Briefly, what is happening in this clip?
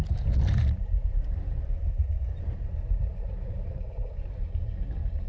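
Underwater sound of canal water heard through a submerged camera.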